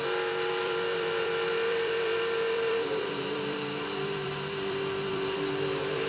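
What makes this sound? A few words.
milling machine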